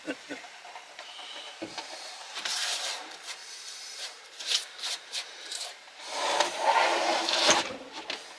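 Solid oak worktop handled onto kitchen units: a few light wood knocks and a thump as it is lowered into place, scattered clicks and rubbing, then a longer, louder scraping slide near the end as it is pushed along.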